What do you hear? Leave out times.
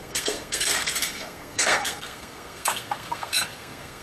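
Bicycle rear wheel being fitted back into the frame, with the cassette going into the chain.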